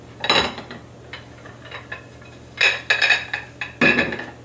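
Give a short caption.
Dishes and cutlery being handled, clinking and knocking together in an irregular string of sharp clinks, some ringing briefly.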